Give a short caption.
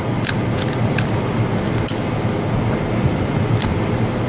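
A plush toy and its paper tag burning under a lighter flame, giving a few sharp crackles over a steady low hum.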